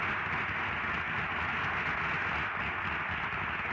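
Studio audience applause, a steady dense patter of many hands clapping, greeting the guest star's return to the microphone.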